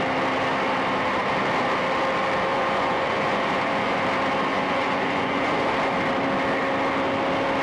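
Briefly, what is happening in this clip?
JR East E531-series EMU heard from inside a car on the move, with a steady running rumble. Several motor and gear whine tones climb slowly in pitch as the train gathers speed.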